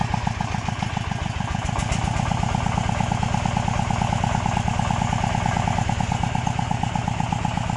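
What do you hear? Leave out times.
Chinese D30 single-cylinder diesel engine of a water-channel digging machine running under load as the machine drives across soft mud.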